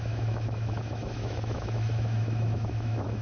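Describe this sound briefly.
Motorboat engine running steadily at speed under the load of towing an inflatable tube, a constant low hum, with wind buffeting the microphone and the rush of water in the wake.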